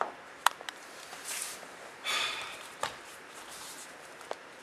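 Martial artists in cotton gis moving on training mats: a few short sharp slaps and knocks, the loudest about two thirds of a second in, and two brief rushes of rustling noise around the middle.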